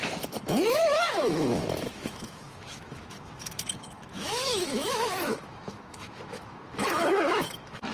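A nylon sleeping bag rustling as a man settles into it, with three drawn-out, wavering voice sounds without words; the loudest comes about half a second in.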